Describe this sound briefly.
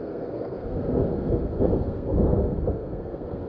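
Sea waves surging and washing over a rock ledge, with wind buffeting the microphone.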